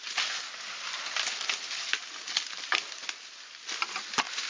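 Footsteps crunching and rustling through dry leaf litter and brush, with a series of sharp twig snaps.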